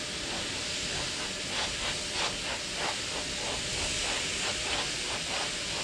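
A steady hiss of noise, with faint ticking at about four a second from about one and a half seconds in.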